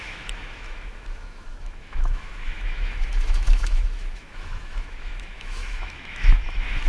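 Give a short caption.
Fat bike descending a wet dirt trail: wind buffeting the helmet camera's microphone over a steady rush of fat tyres on wet dirt.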